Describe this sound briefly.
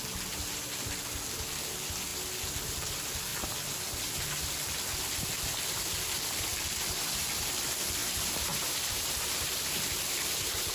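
Steady rushing and splashing of a small waterfall pouring off a rock ledge into a pool.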